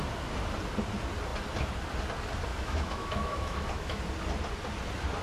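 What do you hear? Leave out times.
Airport escalator running as it carries a rider down: a steady low mechanical rumble with a light rattle.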